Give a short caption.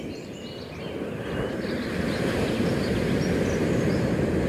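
Wind rushing over the microphone, swelling and easing in slow gusts.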